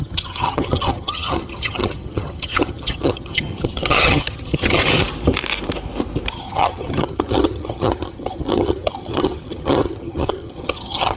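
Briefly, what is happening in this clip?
Crunchy coloured ice bitten, scraped with the teeth and chewed, a dense run of crisp cracks and crunches.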